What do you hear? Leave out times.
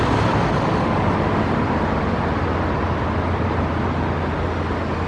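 Steady city road traffic noise: a continuous hum of engines and tyres with no single vehicle standing out.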